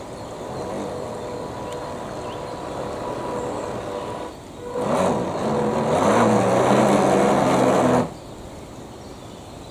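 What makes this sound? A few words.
RC boat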